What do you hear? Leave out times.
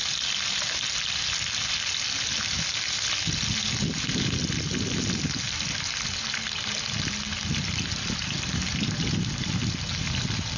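Tofu cubes frying in oil in a pan on a portable gas stove, a steady sizzle. Low rumbles come and go a few times.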